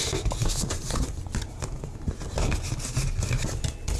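Paper banknotes and a binder's clear plastic envelope pocket rustling as bills are handled and tucked in, with scattered small clicks and taps. The rustle is loudest right at the start.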